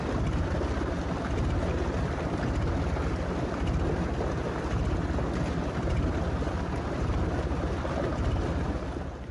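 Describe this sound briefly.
Ford 3600 tractor's three-cylinder diesel engine running with a low, regular pulse, mixed with a steady rush of water pouring from a tube-well pipe into a concrete tank.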